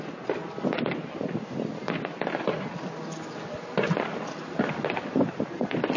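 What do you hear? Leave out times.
Aerial fireworks shells bursting overhead: a rapid, uneven series of sharp bangs and cracks, some in quick clusters.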